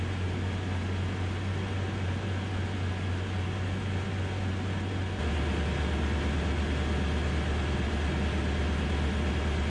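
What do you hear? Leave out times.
DynAero MCR01 ultralight's engine and propeller droning steadily in cruise, heard inside the cockpit with a hiss of airflow.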